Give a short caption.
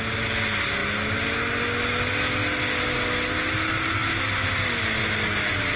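Yamaha snowmobile engine running hard, heard from the rider's helmet, its pitch sinking and climbing again several times as the throttle is eased off and reopened.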